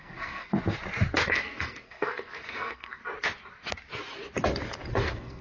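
A dog playing energetically: irregular knocks, thumps and scrabbling clicks as it jumps and scrambles about, with panting breaths.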